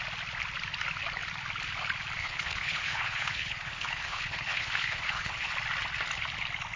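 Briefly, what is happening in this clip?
A dense school of patin (pangasius catfish) feeding at the surface of a pond, a steady patter and churn of many small splashes as they snatch thrown feed pellets.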